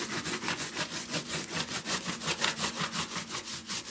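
Hand sanding of a wall: a sanding block rubbed quickly back and forth against the wall panel, about five strokes a second in an even rhythm, with a faint steady hum underneath.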